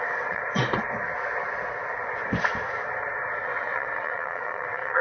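Kenwood TS-480SAT HF transceiver's speaker hissing with band-limited static while receiving on the 20-metre band, with two clicks about one and two and a half seconds in. Near the end, a distant single-sideband voice starts to come through the static.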